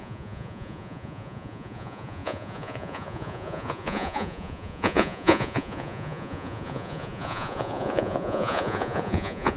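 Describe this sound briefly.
Skateboard on concrete: urethane wheels rolling, with sharp cracks of the deck popping and landing scattered through.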